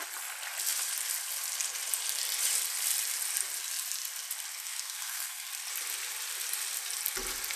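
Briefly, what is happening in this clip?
Soy sauce and corn-syrup sauce sizzling and bubbling hard on high heat in a nonstick wok.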